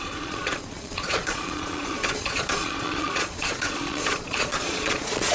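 Rotary telephone dial being turned for about six digits in a row, each wind-up ending in a click and the dial's whirring, ticking run back.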